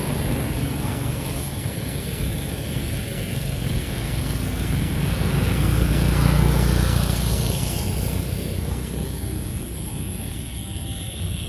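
A motor vehicle's engine going by, a low rumble that swells to its loudest about halfway through and then fades.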